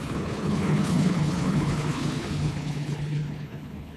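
A motor vehicle's engine running close by, swelling about a second in and fading toward the end.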